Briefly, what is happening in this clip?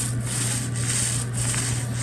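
A small paint roller rolling back and forth through wet glaze on a tabletop.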